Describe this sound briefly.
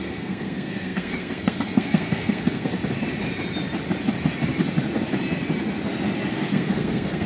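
Loaded tank cars of a freight train rolling past: a steady rumble of steel wheels on rail.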